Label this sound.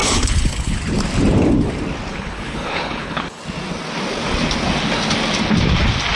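bicycle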